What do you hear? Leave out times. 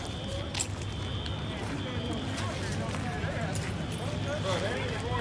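Indistinct voices over steady outdoor background noise.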